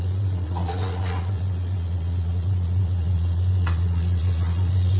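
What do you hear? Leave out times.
Butter melting and sizzling in a hot wok.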